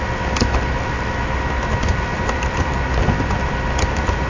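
Computer keyboard keys tapped in short irregular runs, sharp clicks over a steady background hiss and hum with faint constant whine tones.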